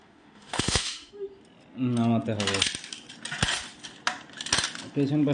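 Broken glass shards from a shattered wall-clock face clinking and rattling inside the frame as the clock is tilted and turned over, with a few sharp clicks and knocks.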